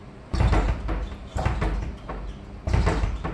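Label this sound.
speed bag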